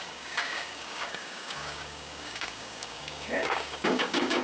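Hands working a greased steel pin and the hydraulic cylinder's mounting end on a loader arm: a couple of sharp metal ticks, then a cluster of scraping and rubbing near the end.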